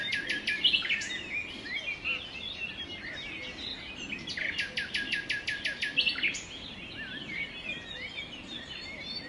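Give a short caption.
Small songbirds chirping and calling continuously, with rapid trills of quickly repeated notes breaking in several times.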